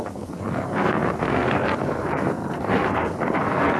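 Loud, steady rushing noise of wind buffeting the microphone, starting suddenly.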